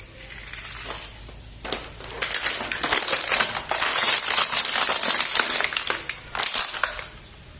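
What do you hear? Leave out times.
Stiff clear plastic blister packaging being handled and crinkled.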